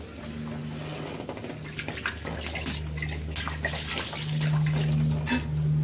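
A pot of rice bubbling at the boil, with sharp metallic clinks of a steel plate lid and utensils every second or so, the loudest near the end.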